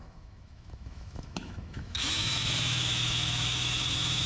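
Ryobi ONE+ cordless drill with a 1/4-inch bit boring pilot holes through 1/8-inch aluminum sheet. It stops at the start, leaving a short pause with a couple of clicks, then starts again about two seconds in and runs with a steady high-pitched whine.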